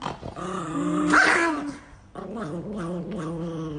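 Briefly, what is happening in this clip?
Chihuahua growling in three long, steady growls.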